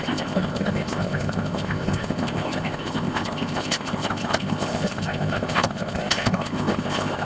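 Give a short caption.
Kitchen clatter: irregular clicks and knocks of dishes and plastic bento boxes being handled, over a steady noisy background with faint voices.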